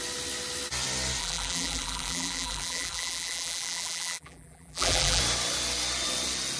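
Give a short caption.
Cordless power drill running with a steady whine as it spins the intake manifold nuts off.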